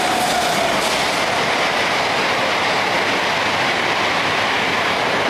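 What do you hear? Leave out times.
Vintage passenger coaches of a heritage steam train rolling past, making a steady noise of wheels on rails.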